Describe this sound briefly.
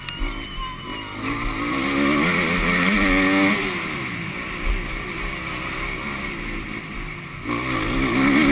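A motocross bike's engine heard from on the bike, revving up hard and dropping off again and again as it accelerates, shifts and backs off around the dirt track.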